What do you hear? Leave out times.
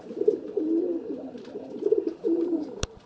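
Domestic pigeons cooing in a loft.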